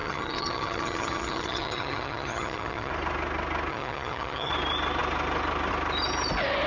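Tractor engine running steadily with a fast, even chugging.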